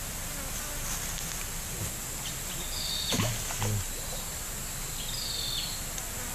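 Insects on a forested riverbank keeping up a steady high-pitched drone. Two short high chirps come about three and five seconds in, with a couple of soft knocks between them.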